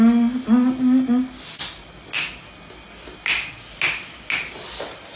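A woman's voice gives a few short, steadily held notes, then four sharp finger snaps: one, and about a second later three more about half a second apart.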